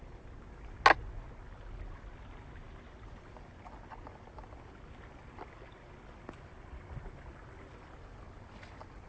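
Outdoor ambience: a steady low rumble with one sharp, loud knock about half a second in, then faint scattered ticks.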